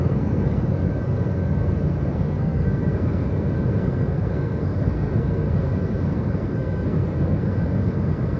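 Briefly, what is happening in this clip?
Embraer 190 cabin noise in cruise, heard from a window seat: a steady, loud rumble of airflow and engines, with faint steady tones above it.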